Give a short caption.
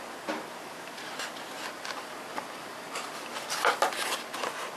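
Stiff plastic blister pack on a cardboard backing card being handled.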